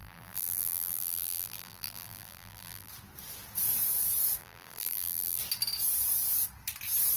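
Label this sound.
spray can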